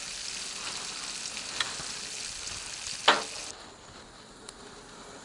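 A seasoned raw T-bone steak sizzling on the hot grates of a gas grill at about 450 degrees, freshly put on to sear, with sharp pops of spitting fat about one and a half seconds in and again about three seconds in, the second the loudest. The sizzle turns much quieter just after the second pop.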